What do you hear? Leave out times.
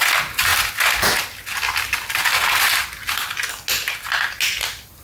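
Two cats eating from a foam tray: uneven, close-up chewing and crunching of cat food, coming in irregular clusters of small clicks.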